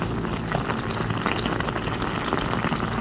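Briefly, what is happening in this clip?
Rice boiling in a mess tin on a gas burner, a dense steady bubbling crackle as the last of the water cooks off.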